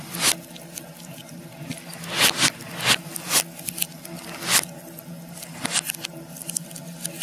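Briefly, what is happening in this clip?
Log fire crackling, played in reverse.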